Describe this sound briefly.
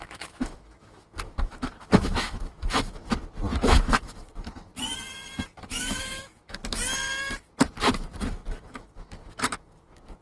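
A laptop being handled on a desk: an irregular run of plastic clicks, taps and knocks.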